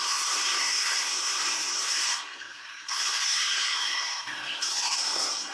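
An electric power tool cutting wood, running with a steady high-pitched whir. It stops for a moment about two seconds in and dips twice more before the end.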